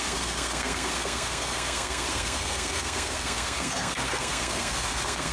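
Namkeen matri strips deep-frying in hot oil in a wok, a steady crackling sizzle, with a few light clicks about four seconds in. The strips are still pale, frying over a medium flame toward golden brown.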